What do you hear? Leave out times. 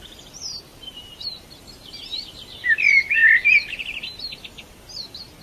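Japanese white-eye singing.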